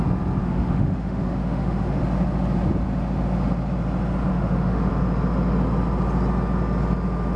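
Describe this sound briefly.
John Deere 8400 tractor's six-cylinder diesel engine running at a steady speed.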